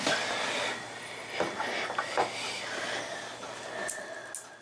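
Handling noise as hands rub and scrape around a tube radio's chassis, then three sharp clicks a little after four seconds in as its front knobs are turned.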